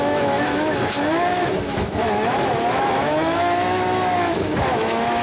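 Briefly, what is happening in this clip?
A BMW M3 rally car's engine heard from inside the cabin.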